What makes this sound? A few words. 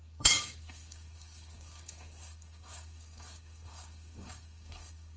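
dough mixing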